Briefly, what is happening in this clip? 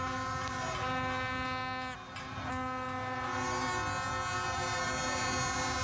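Many horns sounding at once from a street crowd of celebrating football fans: long, steady, overlapping tones of several pitches over a constant crowd din.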